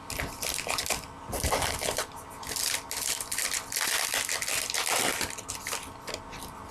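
Wrapper of a baseball card pack crinkling and tearing as it is opened, in irregular rustling bursts that are loudest around the middle and die down near the end.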